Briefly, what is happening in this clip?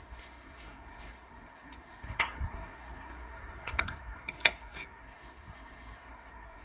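Hand-weeding and scraping soil with a small metal dustpan.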